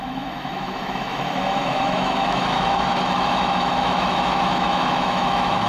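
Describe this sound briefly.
Bridgeport milling machine's end mill cutting the knobs into a metal pommel blank held in a dividing head: a steady whine over the cutting noise.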